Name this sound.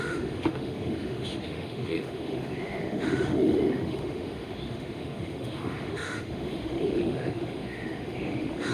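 crow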